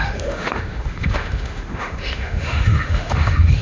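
Voices of other people chattering at a distance, children's voices among them, over a steady low rumble.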